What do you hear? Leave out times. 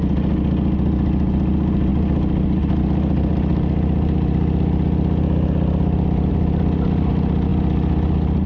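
Harley-Davidson trike's V-twin engine running steadily with an even, unchanging note.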